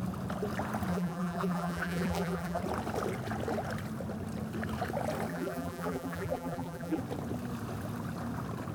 Tannery Lands, Kingston Ontario - Cataraqui River and environs
The Great Cataraqui River, with Kingston's 'singing bridge' in the distance, and rustling grasses. The 'Tannery Lands' are a derelict and poisoned area where there was formerly industry that used nasty chemicals and heavy metals. The ground here is heavily contaminated but it is also an area that nature is reclaiming, and you can easily see osprey, herons, otters, beaver, and many turtles.
Eastern Ontario, Ontario, Canada, November 2019